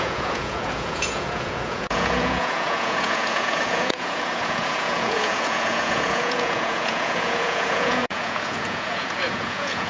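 Fire engines running at a large building fire: a steady drone of engines and pumps with faint crackling and indistinct voices. The sound changes abruptly twice, at cuts.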